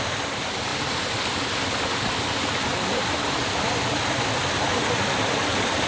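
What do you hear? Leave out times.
Small waterfall pouring into a natural rock pool.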